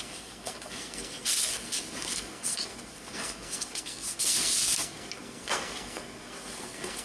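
Paper and card rustling and scraping as a print is slid out of a black card envelope, with two louder swishes about one and a half and four and a half seconds in and a light knock about five and a half seconds in.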